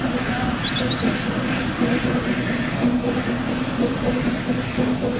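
Narrow-gauge steam locomotive working slowly with its coaches: a steady hiss and rumble of steam over a steady low hum.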